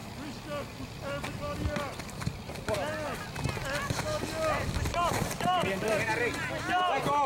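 Soccer players shouting short calls to each other during play, the shouts growing busier from about two and a half seconds in, with a few sharp thuds of the ball being kicked among them.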